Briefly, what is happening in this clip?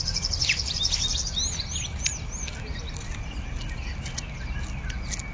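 Many birds chirping and calling.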